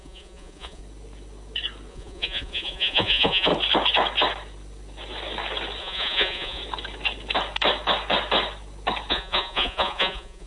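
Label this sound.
hammer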